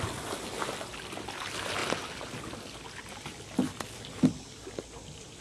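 A small rowboat's hull scraping and rustling over grass as it is flipped and shoved toward the water, with a few hollow knocks in the second half.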